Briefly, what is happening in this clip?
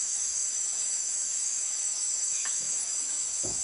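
Steady, high-pitched chorus of rainforest insects, several droning tones held at once, with a few soft low thumps here and there.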